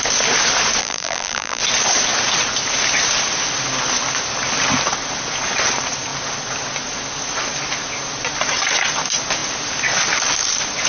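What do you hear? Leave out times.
Steady high-pitched drone of forest insects.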